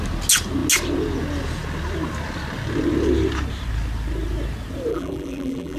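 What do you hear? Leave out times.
A flock of domestic pigeons cooing, many low coos overlapping without a break.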